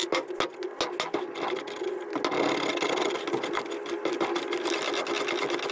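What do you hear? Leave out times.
Hands patting and slapping a block of wet clay on a wooden workbench: a string of irregular pats and thumps over a steady hum.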